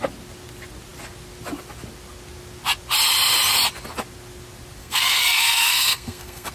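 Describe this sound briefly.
Cordless drill driving screws into the wooden boards of a bench frame.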